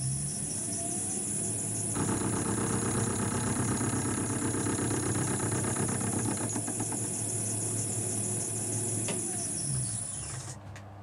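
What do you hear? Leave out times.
Metal lathe starting up with a steady high whine.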